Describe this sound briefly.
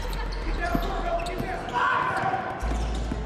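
Basketball being dribbled on a hardwood gym floor during play, with a run of short knocks, under players' and spectators' voices echoing around the hall.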